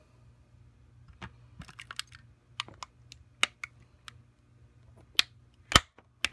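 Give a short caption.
Toy model Range Rover Sport being crushed under a steel-toe work boot: scattered sharp cracks and snaps as its body, roof and pillars give way, coming in bunches with short quiet gaps between.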